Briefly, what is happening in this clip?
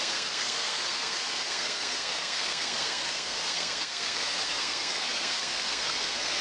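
Heavy rain pouring steadily onto trees and foliage, an even, unbroken hiss of falling water.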